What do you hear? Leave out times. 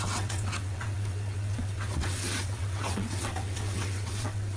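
Hands kneading brown bread dough on a floured wooden chopping board, with soft, irregular knocks and scuffs as the board rattles on the table. A steady low hum runs underneath.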